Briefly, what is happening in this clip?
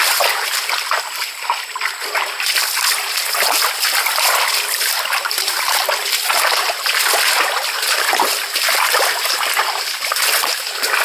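Bare feet splashing and squelching through shallow water and mud, an irregular patter of small splashes throughout.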